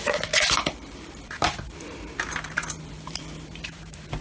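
Plastic Stampin' Up! ink pad case clicking as it is opened and set down: a sharp snap at the start, a quick run of clicks and taps, another knock about one and a half seconds in, then a few faint light taps.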